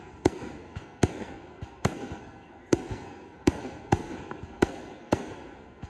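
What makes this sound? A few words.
fireworks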